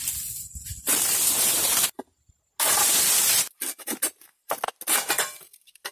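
Oil palm fronds scraping and rustling as a long-pole harvesting sickle (egrek) is pulled through them: two loud strokes of about a second each, followed by several short cracks and snaps.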